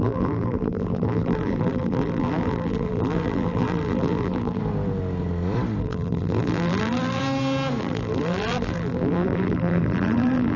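Ski-Doo Summit 850 E-TEC Turbo R's turbocharged two-stroke snowmobile engine under way, its pitch swinging up and down as the throttle is worked, with one big rev up and back down about six and a half to eight and a half seconds in.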